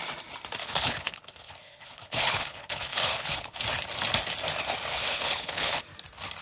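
Plastic mailer bag crinkling and rustling as it is handled, then cut open with scissors near the end, with a brief quieter lull about one and a half seconds in.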